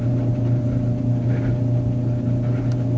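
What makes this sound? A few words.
room tone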